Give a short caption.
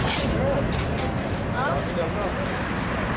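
Indistinct voices over outdoor street noise.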